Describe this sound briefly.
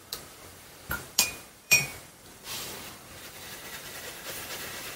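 A paintbrush clinks sharply a few times against a hard container, the loudest clink ringing briefly.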